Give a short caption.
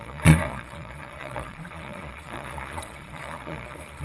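Thistle sailing dinghy under way.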